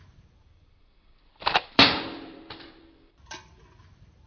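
Homemade tube slingshot pistol firing: a sharp double snap about one and a half seconds in, then a louder crack with a short ringing tail, and a single sharp click about three and a half seconds in.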